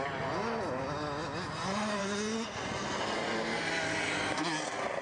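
Motocross dirt bikes out on the track, their engines revving and accelerating, the pitch repeatedly climbing and dropping as they ride through the course.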